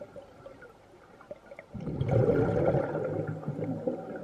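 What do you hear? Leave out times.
Scuba regulator breathing underwater.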